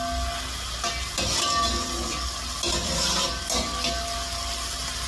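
A metal spoon scooping chicken pieces and knocking against a ceramic-coated frying pan about six times, each knock leaving a short ringing tone, over a faint steady hiss.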